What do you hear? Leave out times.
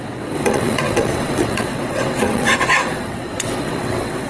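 Spatula scraping across a nonstick frying pan as it slides under pancakes and flips them, in three spells of scrapes and light clatters.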